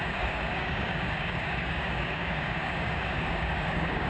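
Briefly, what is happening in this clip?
Freefall wind rushing over a GoPro camera's microphone: a loud, steady rush with no let-up.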